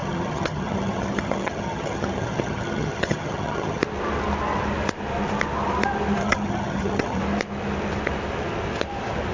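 Detented command dials on a camera being turned to change shutter speed and ISO: a dozen or more sharp single clicks at irregular intervals, each one a step of the wheel. Beneath them runs a steady low hum.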